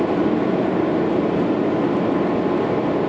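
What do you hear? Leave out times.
Steady rumble of road and engine noise inside the cabin of a moving vehicle, growing slightly louder over the stretch.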